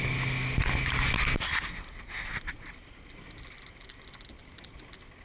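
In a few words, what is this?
boat engine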